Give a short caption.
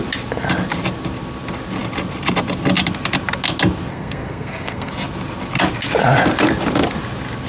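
A handful of sharp metallic clicks and clinks, some in quick pairs, as tongue-and-groove pliers grip, squeeze and slip off a spring hose clamp on a rubber hose.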